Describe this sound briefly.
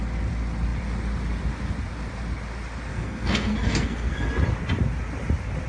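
Steady low rumble of wind on the microphone and a distant engine.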